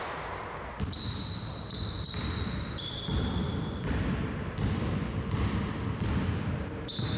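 Basketball shoes squeaking in short, high chirps on a sports-hall floor, with the ball bouncing during play.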